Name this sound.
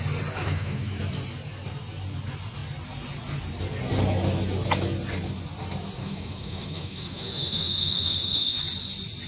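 insects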